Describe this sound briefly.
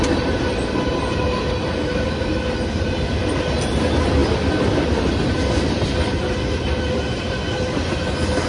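Freight train cars rolling steadily through a grade crossing: a continuous rumble and clatter of steel wheels on the rails, with a steady whine above it.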